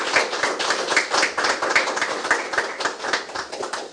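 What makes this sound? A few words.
applause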